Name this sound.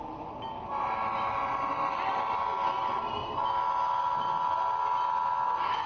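model train horn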